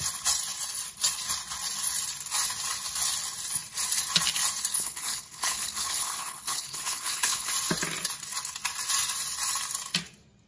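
Small metal charms and letter tiles jangling and clinking as they are stirred and shaken in a brass bowl. It stops about ten seconds in, followed by a short clatter near the end.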